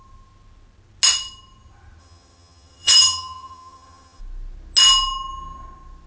Sound effects > Other
Glass applause 36
clinging, solo-crowd, stemware, person, Tascam, cling, applause, indoor, wine-glass, individual, NT5, XY, FR-AV2, glass, Rode, single